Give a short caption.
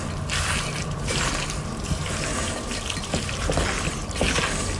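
A gloved hand tossing and squeezing oiled, spiced chicken strips in a stainless-steel bowl: irregular wet squelching and slapping.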